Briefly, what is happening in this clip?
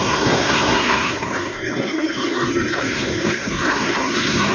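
River floodwater rushing steadily across a submerged road and spilling over its edge, the river overflowing its banks in flood.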